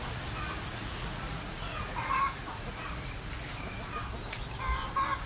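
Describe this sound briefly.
Chickens clucking in short calls a few times.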